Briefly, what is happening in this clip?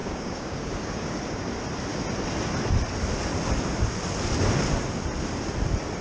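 Whitewater rapids rushing close around a kayak in a steady, loud wash of churning water. Irregular splashes and knocks from paddle strokes come through it.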